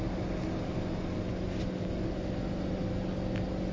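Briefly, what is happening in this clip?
Metro train carriage interior as the train brakes to a stop at a station.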